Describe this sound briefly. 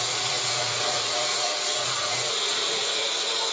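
Angle grinder running with a steady high whine and a harsh rasp as its disc grinds the edge of a steel mower blade.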